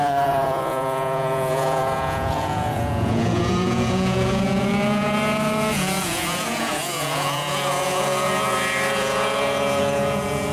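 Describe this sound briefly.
Engines of vintage racing go-karts running hard on track, with several karts heard in turn.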